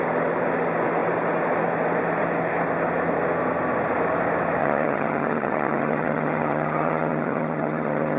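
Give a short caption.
Super Decathlon's four-cylinder Lycoming engine and propeller running steadily, heard inside the cockpit during aerobatic manoeuvring as a dense, even noise with a low engine tone.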